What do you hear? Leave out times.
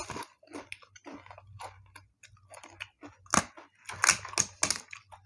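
Close-miked eating: crisp fried papad crunched between the teeth.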